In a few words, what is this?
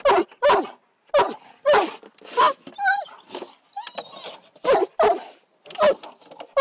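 dog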